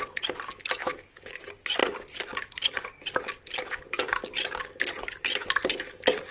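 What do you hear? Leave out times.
A pestle and a metal spoon knock and scrape rapidly against a mortar as the chilli, garlic, palm sugar, fish sauce and lime dressing is mixed together. The clatter runs densely, pauses, comes back briefly.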